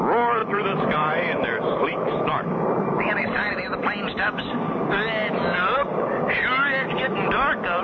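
Men talking, with a steady jet aircraft engine drone underneath.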